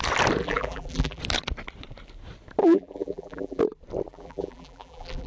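Pool water gurgling and bubbling with the microphone underwater, broken by irregular knocks and two loud short blurts of air bubbles about two and a half and three and a half seconds in: an underwater fart bubbling up.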